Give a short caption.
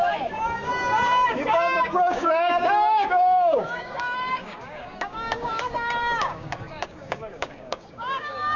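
High-pitched girls' voices shouting and cheering at a lacrosse game, loud and drawn out.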